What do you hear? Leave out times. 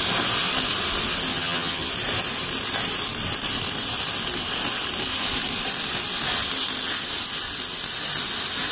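Robotic MIG welding arc burning steadily.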